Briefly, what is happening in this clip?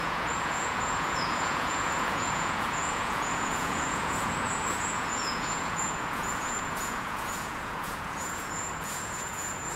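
Woodland ambience: a steady background hiss with small birds giving high, rapidly repeated chirps throughout.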